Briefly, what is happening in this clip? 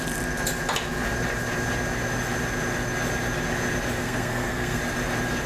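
Motorized hoist of a CHA e-beam evaporator raising its stainless-steel bell-jar chamber.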